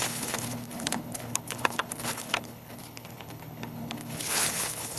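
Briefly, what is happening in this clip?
Footsteps crunching and crackling through dry leaf litter and twigs on a forest floor.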